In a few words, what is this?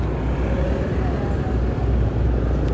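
motorcycle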